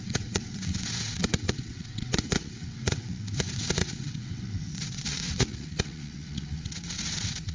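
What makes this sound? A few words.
fireworks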